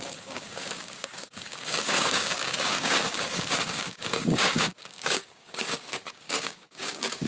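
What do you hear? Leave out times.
Clear plastic feed sack crinkling and rustling as hands work at its string-stitched top and pull it open.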